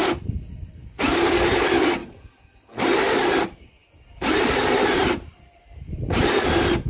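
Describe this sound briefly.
Makita 18 V cordless drill driving a hole saw into the top of a plastic waste water tank.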